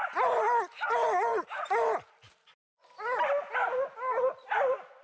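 Bear hound barking treed at the foot of a tree, a quick run of short, high yelping barks about two to three a second that breaks off briefly near the middle and then starts again. This is its tree bark, the sign that the bear is up the tree.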